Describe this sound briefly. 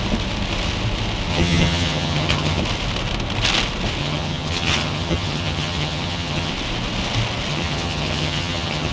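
Heavy rain falling on a moving car's windshield and body, heard from inside the cabin, with the hiss of tyres on the flooded highway.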